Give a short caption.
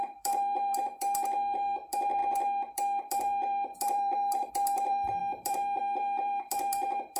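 Morse code (CW) tone from a President amateur radio transceiver's speaker: a single steady note keyed on and off in dots and dashes.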